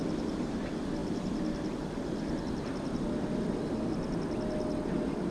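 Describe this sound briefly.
Jet noise from a Korean Air Boeing 777-300ER's GE90 engines.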